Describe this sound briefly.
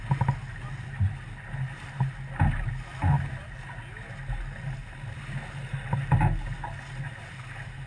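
Sounds aboard a small boat on the water.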